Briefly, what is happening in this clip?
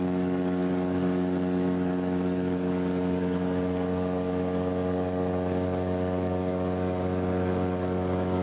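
Titan Tornado light aircraft's engine and propeller running steadily in flight, heard from inside the cockpit.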